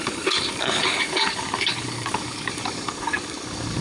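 John Deere 35D compact excavator's diesel engine running steadily, with a few sharp clicks and knocks in the first second and a half. The low engine sound swells louder near the end.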